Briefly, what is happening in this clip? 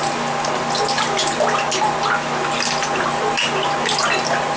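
Shallow bathwater in a tub dripping and splashing lightly as Pekin ducklings move and dabble in it: scattered small splashes.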